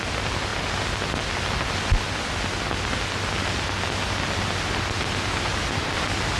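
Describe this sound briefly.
Steady hiss and low hum of an old 1930s film soundtrack, with occasional faint crackles and pops scattered through it.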